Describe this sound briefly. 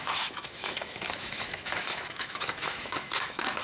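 A sheet of A4 paper being folded by hand into a paper plane: rustling and crinkling with sharp crackles as the folds are creased.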